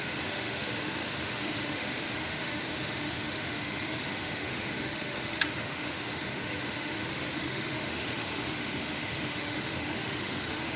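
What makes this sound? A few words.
machine whir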